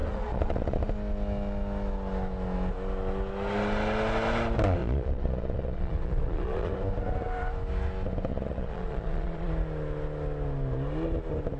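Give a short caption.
Alpine A110's mid-mounted 1.8-litre turbocharged four-cylinder engine and exhaust, driven hard: the engine note repeatedly climbs as it revs up and drops back, with several louder surges of exhaust noise.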